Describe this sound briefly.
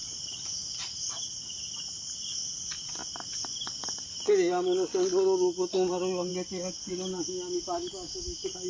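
Night chorus of crickets and other insects, a steady high-pitched trilling, with scattered faint rustles and clicks.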